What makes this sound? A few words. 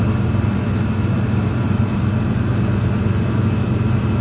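hum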